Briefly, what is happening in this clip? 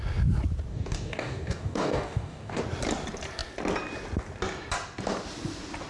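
Footsteps and scattered knocks and rustles from someone moving about and handling things, irregular and with no steady rhythm.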